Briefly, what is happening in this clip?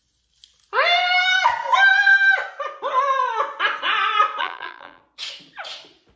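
Women shrieking with laughter.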